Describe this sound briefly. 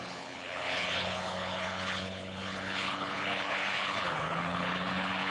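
Paramotor engine and propeller running at varying throttle as the machine flies low past, its buzzing pitch rising and falling.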